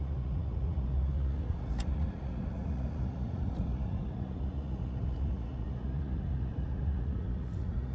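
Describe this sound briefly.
Steady low rumble of a moving road vehicle, with a few faint clicks.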